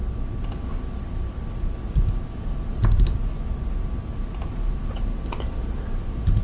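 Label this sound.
computer mouse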